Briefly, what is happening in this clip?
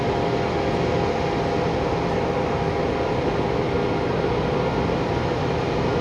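Jet engines of an Airbus KC-30M tanker running steadily at low power, with a faint repeating beep on and off like a vehicle's reversing alarm.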